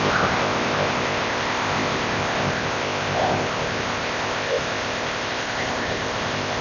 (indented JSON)
{
  "title": "Τα Παπάκια, Πινδάρου, Ξάνθη, Ελλάδα - Park Nisaki/ Πάρκο Νησάκι- 21:00",
  "date": "2020-05-12 21:00:00",
  "description": "River flow, men discussing, people talking distant, cellphone ringing, light traffic.",
  "latitude": "41.14",
  "longitude": "24.89",
  "altitude": "84",
  "timezone": "Europe/Athens"
}